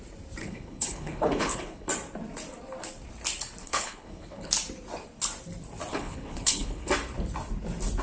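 Close-up eating sounds of two people eating spicy chicken, rice and beans with their fingers: wet chewing and lip smacks, many short, sharp smacks at an irregular pace.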